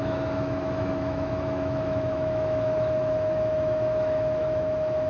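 Cabin noise inside a BAe Avro RJ100 on approach: its Honeywell LF507 turbofans give a steady high whine over a constant rushing hiss of airflow.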